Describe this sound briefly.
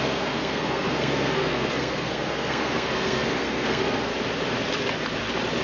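Jeep Wrangler TJ driving slowly down a rocky off-road trail: a steady engine drone under rough noise from the tyres and the trail, with a few sharp clicks and knocks.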